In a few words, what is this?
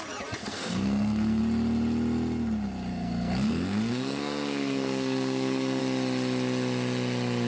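fire pump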